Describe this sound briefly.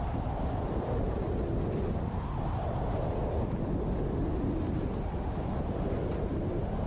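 Wind buffeting a GoPro microphone during a downhill ski run.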